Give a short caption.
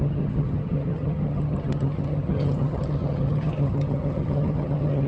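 Steady rumble of a moving commuter train heard from inside the passenger car, its wheels running over the rails.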